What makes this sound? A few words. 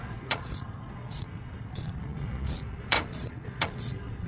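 ratchet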